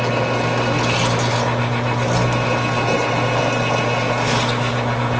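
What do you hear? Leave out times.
Small metal lathe running with a drill bit fed into a spinning stainless muzzle brake, boring the bullet's pilot hole.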